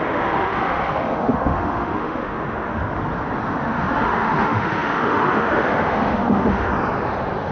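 Road traffic passing close by: a steady rush of tyre and engine noise that swells as vehicles go past, loudest about four and a half to five and a half seconds in.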